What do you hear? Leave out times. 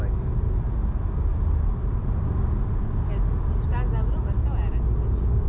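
Steady low road and engine rumble of a car driving along a motorway, heard inside the cabin, with voices talking now and then over it.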